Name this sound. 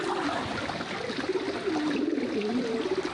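pigeon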